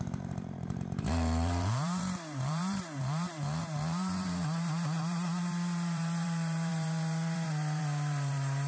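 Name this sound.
chainsaw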